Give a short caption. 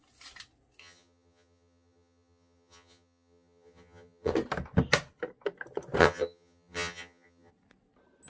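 Clunks and clicks of a Cuckoo electric pressure rice cooker.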